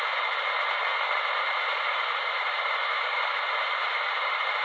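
Steady hiss of received band noise from a 10-metre radio's speaker, tuned to 27.555 MHz upper sideband, with no station talking.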